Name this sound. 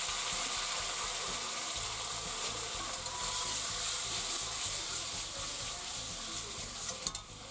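frying food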